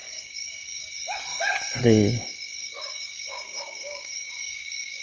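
A man's low voice speaks briefly about one and a half seconds in, over a steady high-pitched chorus of night insects.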